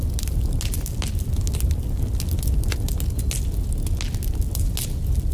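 Steady low rumble with irregular crackles and clicks scattered throughout.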